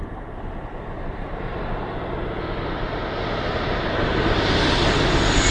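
E8 series Shinkansen train running toward and past at speed. Its noise grows steadily louder and takes on a high hiss as it goes by in the last couple of seconds.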